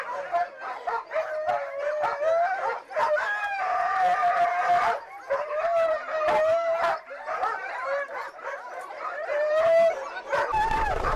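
A pack of sled dogs howling and barking over one another, the eager chorus of a team being hitched to a training cart before a run. Near the end a low rumble comes in as the cart moves off behind the team.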